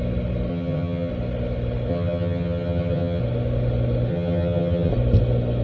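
Steady low mains hum of aquarium equipment, muffled as heard through an underwater camera in the tank, with one faint tap about five seconds in.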